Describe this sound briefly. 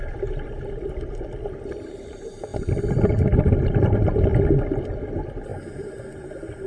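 Scuba diver breathing through a regulator underwater, heard on the camera's housing.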